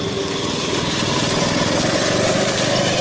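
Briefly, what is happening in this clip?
An engine of a passing motor vehicle.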